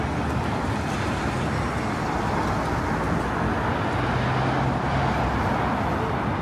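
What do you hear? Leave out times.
City street traffic.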